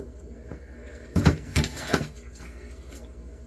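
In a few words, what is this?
food handling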